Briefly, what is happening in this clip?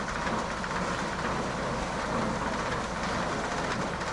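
Farm machinery running with a steady rattling clatter.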